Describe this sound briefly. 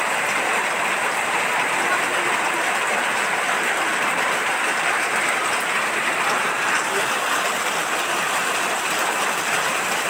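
Heavy rain pouring steadily, an even rushing noise with no let-up.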